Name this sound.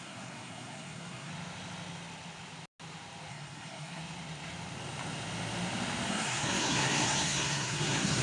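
car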